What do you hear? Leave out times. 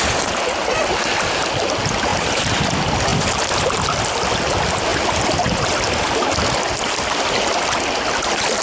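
Steady rush of a flowing river current, an even hiss of moving water with a few faint ticks and splashes.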